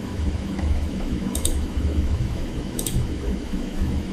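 Computer mouse clicking: three faint clicks about a second and a half apart, over a low steady room hum.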